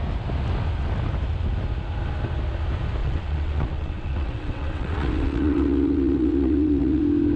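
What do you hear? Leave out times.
Motorcycle engine running steadily at highway cruising speed under wind and road noise.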